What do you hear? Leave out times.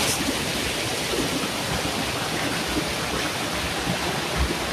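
Steady rush of a small waterfall pouring over rocks.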